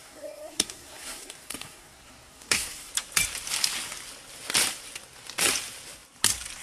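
Dry cassava stalks cracking sharply as they are chopped with a machete: about half a dozen hard, irregularly spaced cracks.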